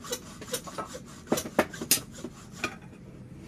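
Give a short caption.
Golok machete blade being sharpened: repeated rubbing strokes of steel against a sharpening surface, with a few sharper clicks in the later part.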